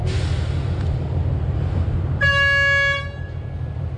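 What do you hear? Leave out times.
Steady low rumble of an asphalt mixing plant running.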